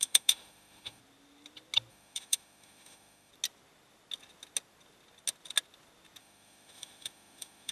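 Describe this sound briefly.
Scattered small clicks and light rattles of retainer clips being pushed into a 2019 Honda Civic's underbody panel and fastened by hand and with a small tool. The clicks are spaced irregularly.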